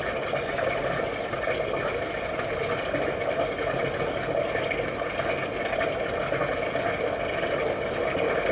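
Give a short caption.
Steady background hum and hiss at an even level, with a few faint isolated clicks.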